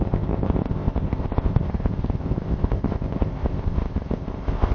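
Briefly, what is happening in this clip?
Mazdaspeed Miata's turbocharged 1.8-litre four-cylinder running at speed on track, heard from the open cockpit under heavy wind buffeting on the microphone.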